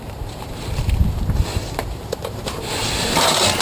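Rubbing and scraping of hands handling gear on concrete, with a few faint clicks about halfway through and a louder scrape near the end.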